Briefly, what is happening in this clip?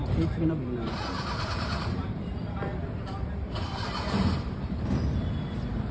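Steady low rumble of road traffic with faint voices in the background.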